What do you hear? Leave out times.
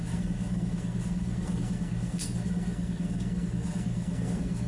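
Steady low hum, with a few light clicks as a plastic phone clamp on a gooseneck stand arm is handled and adjusted.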